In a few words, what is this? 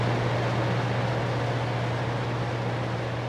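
surf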